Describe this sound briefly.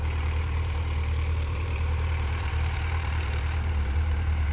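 Small crawler bulldozer's diesel engine idling steadily with a deep, even hum.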